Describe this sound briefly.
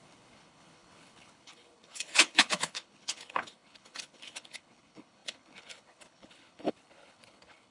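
Sharp clicks, scrapes and rattles from handling a gallon can of epoxy primer: a stir stick against the metal can and a plastic pour spout being fitted onto its rim.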